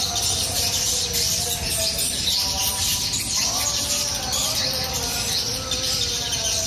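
Swiftlet calls: a dense, continuous high twittering and chirping, with fainter wavering lower tones beneath.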